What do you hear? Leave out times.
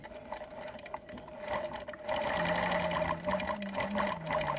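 Gammill longarm quilting machine running and stitching.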